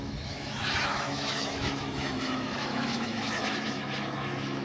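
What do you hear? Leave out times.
Radio-controlled model turbine jet making flying passes.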